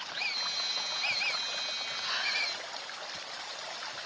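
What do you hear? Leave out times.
Garden pond water running and trickling steadily.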